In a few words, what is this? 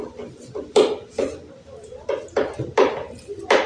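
screwdriver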